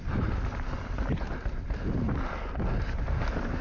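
Enduro mountain bike descending dry dirt singletrack: wind rushing over the microphone and tyres rolling over the dirt, with the bike rattling and a few sharp knocks over bumps, one about a second in.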